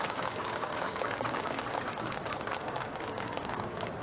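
Audience applauding: a dense, steady patter of many hands clapping.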